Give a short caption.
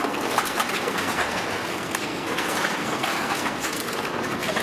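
Komar EM-40G auger compactor's screw auger crushing wooden pallet slats and exercise equipment: a steady, dense crackle of splintering wood and breaking plastic and metal, full of sharp snaps.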